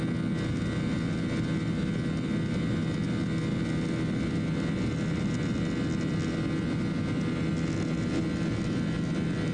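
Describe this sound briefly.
Cabin noise of a Boeing 737-800 climbing after takeoff: the steady rush of its CFM56-7B turbofans and the airflow, with several steady humming engine tones over it.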